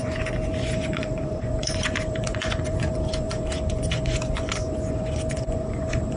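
Light clicks and handling of a plastic compact 35 mm film camera as a film cartridge is fitted into its open back, with a few small clicks about two seconds in, over a faint steady hum.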